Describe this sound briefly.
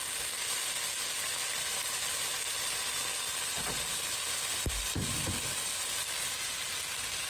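Chicken and chopped vegetables sizzling as they sauté in a pot, a steady hiss that slowly fades.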